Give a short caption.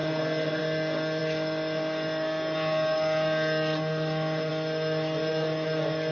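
Automatic key-cutting machine milling a car key blade: the cutter's spindle motor runs with a steady hum while the cutter works the metal.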